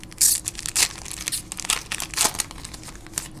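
Foil wrapper of a Panini Prizm basketball card pack crinkling in irregular crackles as it is handled and opened, the loudest crackle about three-quarters of half a second in.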